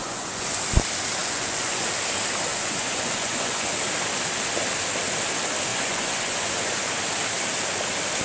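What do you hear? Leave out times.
Steady rushing and splashing of a small, clear mountain stream tumbling over rocks in little cascades.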